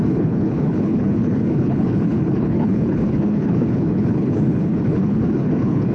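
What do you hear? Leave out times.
Steady cabin roar of a Boeing 737-800 on final approach, the CFM56 engines and rushing airflow heard from a window seat over the wing.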